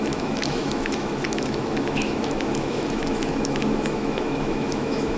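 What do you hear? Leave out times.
Small scattered clicks and soft rustling of newborn kittens squirming and pawing at each other on a fleece blanket, over a steady low hum.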